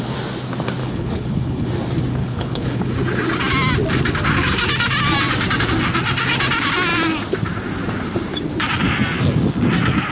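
Adélie penguins calling in a breeding colony: a loud, rapidly pulsing, bleat-like bray starts about three and a half seconds in and lasts about four seconds. A second call starts near the end.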